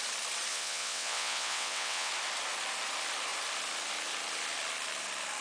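Top fuel dragster's supercharged, nitromethane-burning V8 idling in a warm-up run, a loud, harsh, steady noise.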